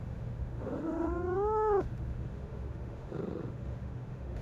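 Brown tabby cat purring steadily while being stroked, a sign it is content. About a second in it gives one long meow, rising in pitch and cut off abruptly after about a second.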